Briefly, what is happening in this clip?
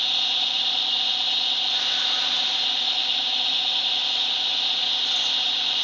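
MIC L30 semi-automatic aluminum tube filling and sealing machine running, its electric motor and drive making a loud, steady mechanical noise with a high hiss.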